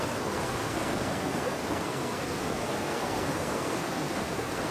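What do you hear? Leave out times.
Flowing stream: a steady, even rush of water that holds the same level throughout.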